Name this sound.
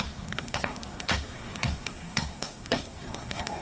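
ore breaking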